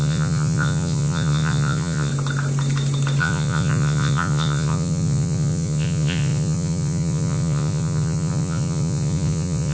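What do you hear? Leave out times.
A steady low electrical hum.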